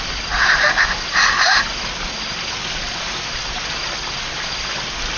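A woman's two faint, breathy gasps of shock in the first two seconds, then near silence.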